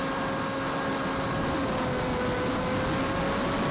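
An FPV model aircraft in flight, heard from its onboard camera: the electric motor and propeller whine at one steady pitch over heavy wind rush, the pitch rising slightly near the end.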